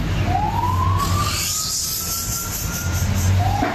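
A siren: a single tone rising slowly in pitch over about three seconds, then beginning another slow rise near the end.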